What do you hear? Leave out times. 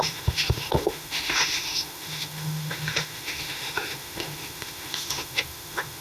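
Stiff craft paper being folded and handled on a tabletop.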